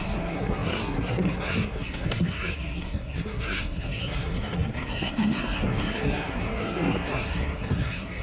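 Many birds calling in short, high, arched chirps over a steady hiss, the calls coming thicker in the second half.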